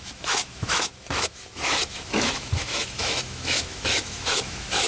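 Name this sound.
carpet scrubbing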